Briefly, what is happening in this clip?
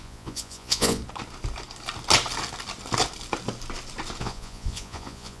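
Shrink-wrapped Bowman Chrome hobby card boxes being handled: plastic wrap and a clear plastic bag crinkling.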